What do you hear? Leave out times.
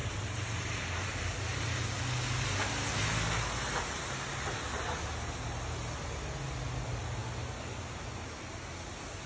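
A Mercedes-Benz Citaro single-deck diesel city bus pulling out and driving past on the wet road.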